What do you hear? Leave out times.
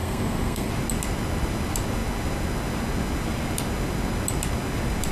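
Irregular, scattered clicks of a computer mouse and keyboard being operated, over a steady background hiss.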